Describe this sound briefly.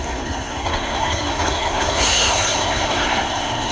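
Model locomotive chassis (Atlas Dash 8-40CW, HO scale) on a test run with its newly replaced motor: the motor and gear drive whir steadily as it travels along the track. The new motor is running well.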